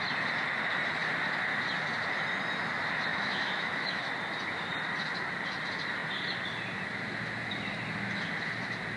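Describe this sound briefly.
Steady outdoor ambience: a continuous high-pitched drone over a low rumble.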